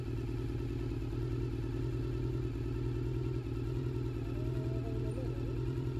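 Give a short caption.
Suzuki Impulse scooter's single-cylinder four-stroke engine idling steadily at an even speed.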